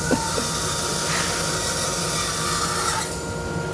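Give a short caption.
Bandsaw running and cutting through thick walnut stock, a steady hiss over the motor's hum.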